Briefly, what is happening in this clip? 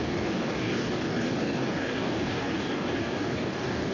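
An intermodal freight train passes close by.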